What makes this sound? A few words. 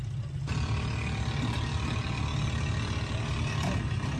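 motor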